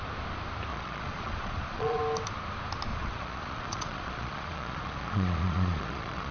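A few faint clicks from a computer mouse and keyboard, in small groups about a second apart, over quiet room hiss.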